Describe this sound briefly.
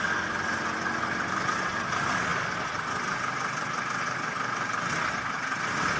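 Toyota BJ40 diesel engine, swapped into an FJ40 Land Cruiser, idling steadily.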